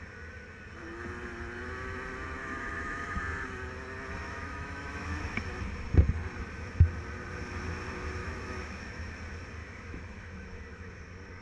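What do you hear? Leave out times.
Yamaha Blaster 200's two-stroke single-cylinder engine running under way.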